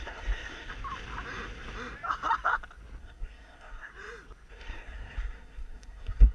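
Wind rumbling on a player-worn GoPro's microphone during a touch-football play, with brief distant shouted calls from players and one sharp thump near the end.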